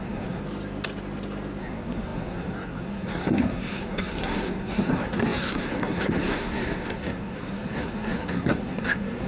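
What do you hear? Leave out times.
Savannah monitor's claws scratching and tapping on a hard plastic tub floor in short bouts, with scattered sharp clicks over a steady low hum.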